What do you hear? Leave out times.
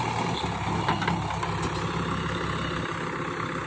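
JCB 3DX backhoe loader's diesel engine running steadily while the backhoe arm digs soil.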